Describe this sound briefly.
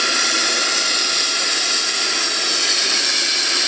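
Turbine-powered RC model helicopter in flight: the small gas turbine gives a steady high whine over a rushing noise, the pitch wavering gently up and down as the helicopter moves about.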